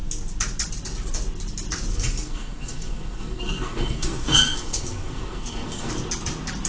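Computer keyboard being typed on in irregular runs of key clicks, over a steady low hum.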